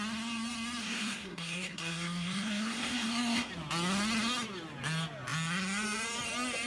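Small two-stroke gas engine of a Losi Mini WRC 1/5-scale RC rally car, revving high and easing off over and over as the car is driven hard across a dirt track. The pitch drops sharply about one and a half seconds in and twice more in the middle, then climbs back each time.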